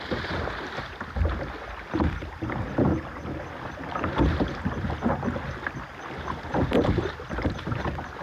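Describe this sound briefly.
A kayak being paddled on a river.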